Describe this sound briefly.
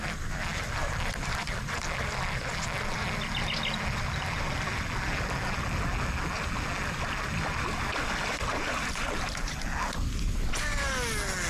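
Baitcasting reel cranked steadily during a retrieve, over a steady background hum.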